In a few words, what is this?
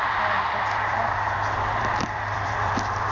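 engine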